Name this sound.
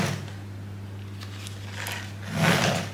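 baking tray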